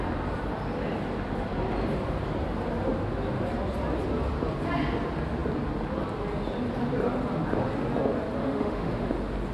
Mitte, Kassel, Deutschland - Kassel, main station, hall and announcement
Inside the rear building of the main station during the documenta 13.
The sound of steps and international visitors walking by. Finally an announcement through crackling speakers.
soundmap d - social ambiences and topographic field recordings
12 September 2012, ~13:00